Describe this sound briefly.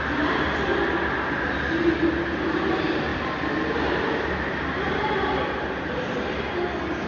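Railway station platform ambience: a steady train rumble with a faint murmur of voices.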